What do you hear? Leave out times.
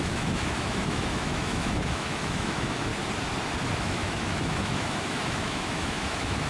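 Whitewater rapids rushing steadily over a breaking standing wave, with wind buffeting the microphone.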